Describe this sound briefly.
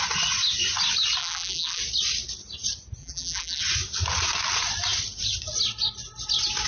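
Bare hands crushing dry, dusty charcoal cup-shaped blocks and rubbing the powder between the fingers in a plastic tub.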